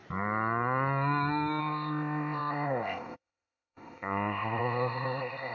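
A person imitating a cow with a deepened voice, a "Muhhh!" made with the tongue clenched and the mouth barely open. There are two long moos of about three seconds each, each sliding down in pitch as it ends, with a silent gap between them.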